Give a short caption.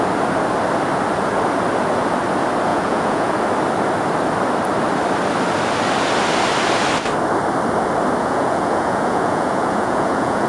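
Fast-flowing river running white over rocks and a weir: a steady rush of water.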